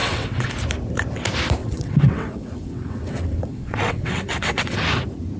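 Cotton-swab tip inked with marker rubbing across paper in a few short strokes, with some light clicks and a soft thump about two seconds in.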